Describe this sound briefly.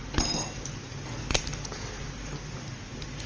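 Metal surgical instruments clinking and tapping in a series of separate sharp clicks.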